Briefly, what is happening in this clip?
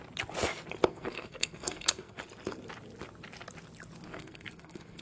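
Close-miked chewing and slurping of fried instant noodles (Indomie mi goreng).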